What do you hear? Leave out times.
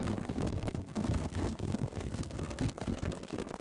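Plastic cling wrap crinkling and rustling right against a microphone grille, a dense, loud stream of close crackles.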